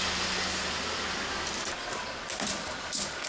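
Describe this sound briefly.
Cardboard carry box being folded and assembled by hand.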